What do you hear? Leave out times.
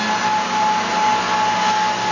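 Grizzly G0774 automatic edgebander running with a panel feeding through it: a steady, loud machine drone with a constant whine.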